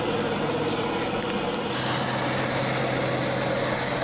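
Electric motor and geared drivetrain of a 1/10 scale RC crawler truck whining steadily as it drives, over an even hiss. The sound gets a little louder about two seconds in.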